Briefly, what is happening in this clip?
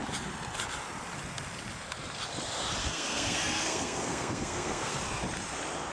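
City street traffic noise.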